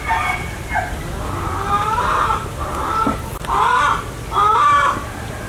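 Chickens clucking: a series of short calls that bend up and down in pitch, the loudest two about three and a half and four and a half seconds in.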